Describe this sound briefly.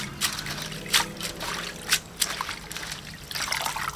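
Water sloshing and splashing in an aluminium basin as hands swish and lift mung bean sprouts to wash them, with a rooster crowing in the background.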